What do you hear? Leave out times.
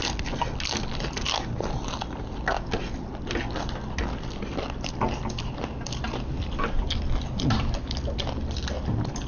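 Close-up chewing and crunching of crisp raj kachori, the fried puri shells cracking in repeated crackly bites.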